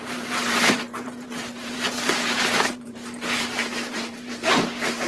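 Fabric packing cube and clothes rustling and rubbing as items are pushed in and the cube is handled and zipped, with a couple of light knocks.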